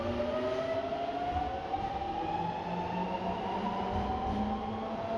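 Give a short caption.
GTO-thyristor VVVF inverter of a Nankai Koya Line electric train whining as the train accelerates away.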